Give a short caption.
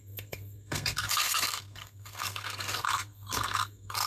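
Small sugar-coated chocolate gems rattling against the sides of a small plastic jar in several short bursts as the jar is shaken and the candies are poured into a palm.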